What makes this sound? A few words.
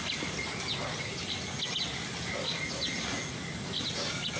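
rooster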